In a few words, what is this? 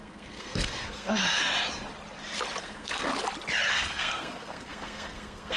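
breathing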